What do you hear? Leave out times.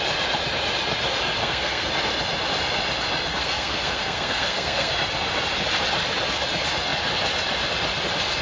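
Train rolling past close by, its wheels clattering over the rail joints in a steady loud rush.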